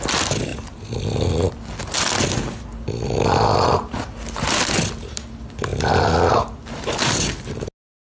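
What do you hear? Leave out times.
French bulldog breathing noisily.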